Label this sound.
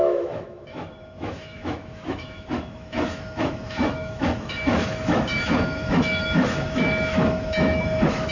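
steam locomotive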